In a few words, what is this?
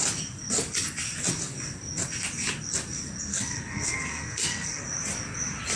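hand tool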